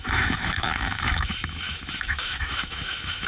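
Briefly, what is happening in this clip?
Wind rushing over a GoPro camera and a board sliding and scraping on snow as the rider goes downhill.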